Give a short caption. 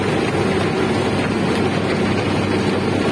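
Steady, loud drone of heavy machinery in a sugar mill cane yard, where overhead cane-unloader cranes are working. Under a constant rushing noise, a low hum holds at a couple of fixed pitches throughout, with no clear starts or stops.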